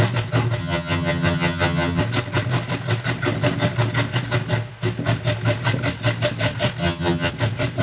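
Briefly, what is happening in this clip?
Carrot being grated on the coarse side of a stainless steel box grater held upright on a plate.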